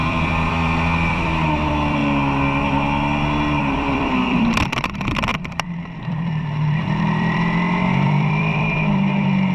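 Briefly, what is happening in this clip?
Kawasaki Ninja 300 parallel-twin engine running under way, recorded onboard the bike, holding steady revs through a bend.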